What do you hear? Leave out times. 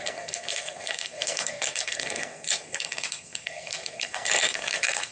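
Crinkling of a small sealed clay packet's wrapper as it is handled and pulled open by hand: irregular crackles.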